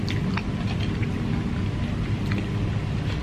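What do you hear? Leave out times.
Steady low background hum, with faint scattered clicks and small sounds of fingers scooping rice from a plate and chewing.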